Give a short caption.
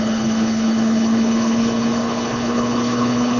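Brabham BT21's one-litre four-cylinder Formula 3 engine pulling hard under acceleration, heard faint and muffled from the onboard camera as one steady note that climbs slowly in pitch as the car gathers speed.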